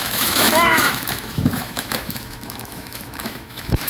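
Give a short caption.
Gift-wrapping paper being ripped and crumpled off a large cardboard box in several bouts, with young children's high voices and squeals in between.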